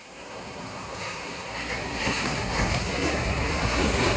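Ocean waves breaking and washing up a sandy beach, mixed with wind buffeting the microphone as a deep rumble. The sound swells from quiet to loud over the first two seconds.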